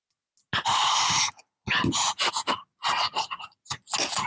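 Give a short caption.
Close-miked eating: chewing and mouth noises alongside a metal spoon scraping and clicking against the plate as khichdi is scooped up. It comes in short, irregular bursts with brief pauses.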